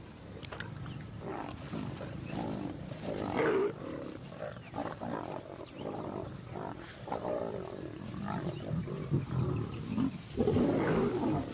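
Lions growling and snarling at one another in repeated rough bursts while squabbling over a kill, the loudest snarl near the end.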